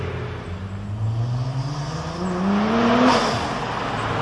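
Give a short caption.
Nissan GT-R R35's twin-turbo V6 through a Milltek exhaust, accelerating hard. The engine note climbs and drops back several times as it shifts up through the gears.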